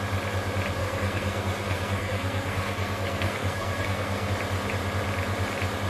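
Home-built 1 kW VHF linear amplifier just powered on and idling: a steady low hum with a fast flutter and faint quick ticking, from its cooling fan and switching power supply.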